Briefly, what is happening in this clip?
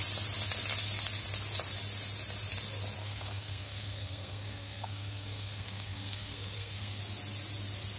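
Sliced onions and green chillies hit hot oil in a metal kadai, setting off a loud sizzle that slowly dies down.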